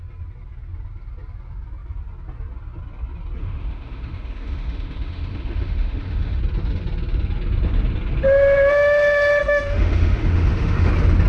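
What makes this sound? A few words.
steam train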